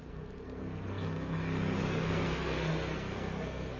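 An engine passing by, growing louder to a peak about two to three seconds in, then easing off.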